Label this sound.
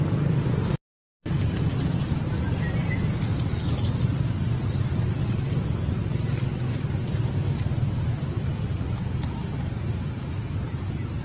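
background noise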